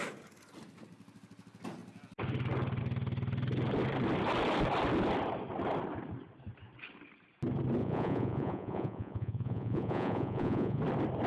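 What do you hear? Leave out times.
Quad bike (ATV) engines revving hard under load in a string of short clips that cut abruptly one into the next.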